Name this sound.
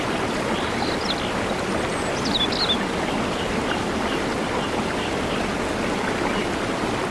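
creek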